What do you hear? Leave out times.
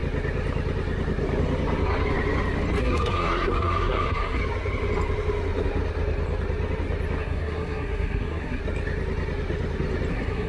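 Engine of a Honda Africa Twin CRF1000L (a parallel twin) running steadily, heard from on the bike as it rolls down a steep, rocky dirt track.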